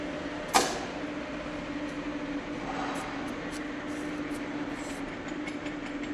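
Workshop machinery running with a steady hum, with one sharp knock about half a second in and a few light clicks later.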